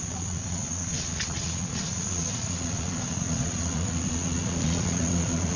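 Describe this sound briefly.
Steady outdoor ambience.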